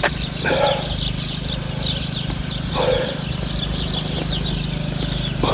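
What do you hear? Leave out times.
Small birds chirping and twittering continuously over a low steady hum.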